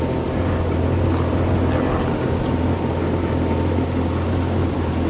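Boat's outboard motor idling steadily, a low even hum.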